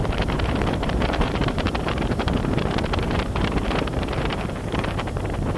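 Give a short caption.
Wind buffeting the microphone over the steady running of a BMW F800GS motorcycle's parallel-twin engine on the move, with frequent small knocks and rattles.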